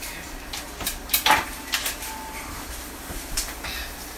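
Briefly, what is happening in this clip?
Kitchen clatter: a few separate knocks and clinks of utensils and dishes being handled.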